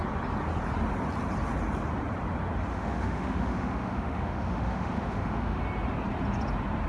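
Steady low rumble of outdoor vehicle noise, with a few faint high chirps near the middle.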